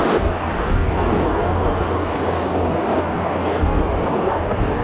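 Small mountain creek running over rocks, a steady even rushing of water, with a low steady rumble underneath from about half a second in.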